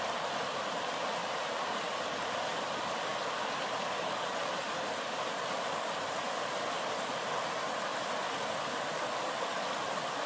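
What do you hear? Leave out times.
Floodwater rushing and churning in white-water waves over a submerged concrete path, a steady loud rush of fast water.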